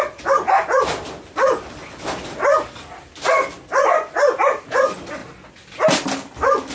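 Dogs barking over and over, a string of short barks, often two or three in quick succession with short gaps between.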